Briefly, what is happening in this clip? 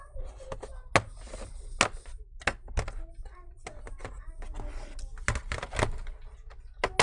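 Plastic bottom cover of an HP 17t-cn000 laptop being pried loose around its edge with a thin metal pry tool.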